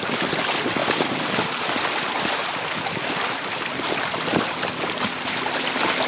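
Water rushing and splashing along the hull of a Lancer 25 sailboat under sail, with wind noise on the microphone.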